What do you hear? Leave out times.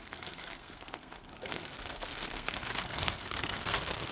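Plastic bag crinkling and chopped collard greens rustling as the greens are shaken out of the bag and pressed down by hand into a pressure cooker's steel inner pot.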